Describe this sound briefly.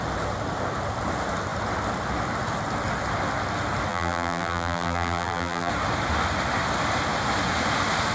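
Claas Lexion 760 TerraTrac combine harvester running steadily while harvesting maize, its engine and threshing machinery with a maize header making a dense, even mechanical roar with a low rumble beneath.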